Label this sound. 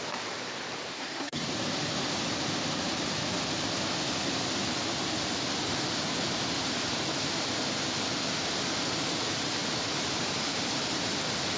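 waterfall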